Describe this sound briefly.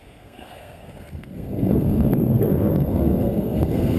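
Wind buffeting a GoPro's microphone during a fast ski run.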